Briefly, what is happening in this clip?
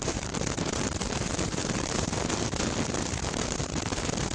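Steady wind rush on a helmet-mounted microphone over a 2019 Suzuki V-Strom 650's 645 cc V-twin engine running at road speed.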